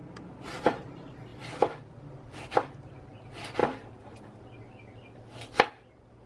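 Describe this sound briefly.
A long kitchen knife slicing a tomato into rounds on a wooden cutting board.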